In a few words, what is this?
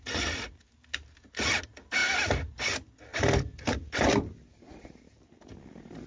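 cordless drill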